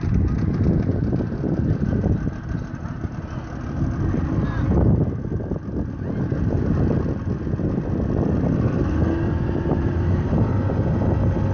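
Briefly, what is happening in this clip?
Speedboat's outboard motor running under way while towing a banana boat, with wind buffeting the microphone.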